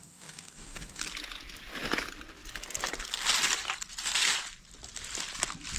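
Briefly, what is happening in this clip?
Dry leaves and grass rustling and crackling in irregular bursts as gloved hands and a knife dig a mushroom out of the leaf litter.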